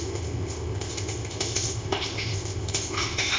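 Long metal spoon scraping and knocking against a stainless steel kadai, stirring cinnamon and cloves in hot oil while tempering. A few separate clinks and scrapes sound over a steady low hum.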